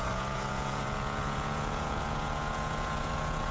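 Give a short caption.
Harbor Freight Predator 212cc single-cylinder mini bike engine, running on M5 methanol race fuel, pulling at full throttle on a top-speed run, its pitch climbing steadily as the bike accelerates past 70 mph. Wind rushes over the rider's chin-mounted microphone.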